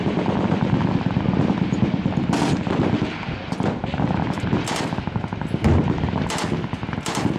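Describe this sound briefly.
Machine guns firing on a range: dense, near-continuous automatic fire with sharp loud cracks standing out.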